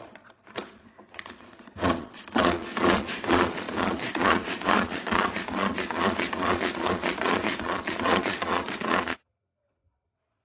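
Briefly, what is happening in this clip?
Manual pull-cord food chopper being worked by hand, its blades spinning and chopping apple chunks in the plastic bowl. A few uneven strokes come first.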